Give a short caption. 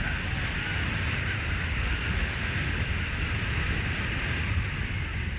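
Wind rushing over the microphone and the Intamin hyper coaster train running at speed on its steel track, a steady loud roar with a low rumble.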